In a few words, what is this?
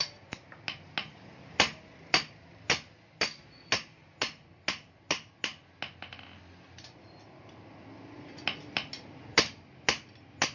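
hammer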